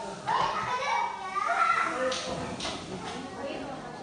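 Overlapping chatter of several people, children's voices among them, talking at once with no single clear speaker.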